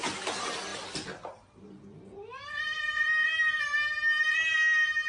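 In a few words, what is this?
cat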